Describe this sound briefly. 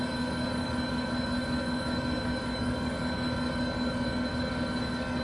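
Helicopter engine and rotor noise heard from aboard the aircraft: a steady, unchanging drone with several held whining tones, some high-pitched.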